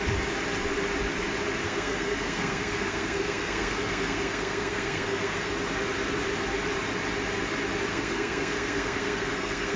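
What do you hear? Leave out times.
Steady hum and air hiss of a powder-coating setup: the spray booth's extractor fan running while compressed air carries powder out of the electrostatic powder gun.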